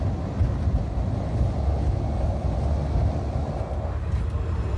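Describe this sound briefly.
Cabin noise of a Cessna 208 Caravan amphibian's turboprop engine and propeller, a loud steady low rumble as the floatplane moves on the water after landing.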